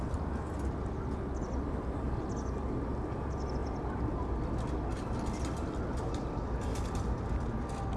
Речной вокзал, Барнаул, Алтайский край, Россия - River station
Barnaul river station on Ob river. Voices, ambience, announcements in Russian.
Altayskiy kray, Russia, June 2019